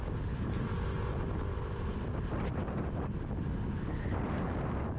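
Wind buffeting the microphone of a riding motorcycle, a steady loud rumble with the engine running faintly underneath.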